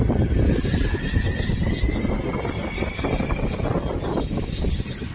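Motorcycle being ridden, its engine rumble mixed with heavy wind buffeting on the microphone. A faint thin whine rises slowly in pitch from about half a second in until about three and a half seconds in.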